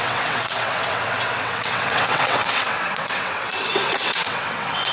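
Cumin seeds spluttering in hot oil in a frying pan: irregular sharp pops and crackles over a faint sizzle.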